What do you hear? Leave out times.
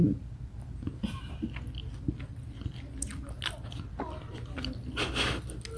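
A person chewing food close to a phone's microphone, with small scattered crunches and mouth clicks.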